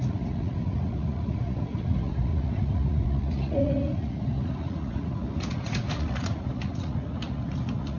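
Steady low rumble of kitchen background noise, with a short cluster of crisp crinkles from a plastic bag of shredded cheese about five and a half to six and a half seconds in.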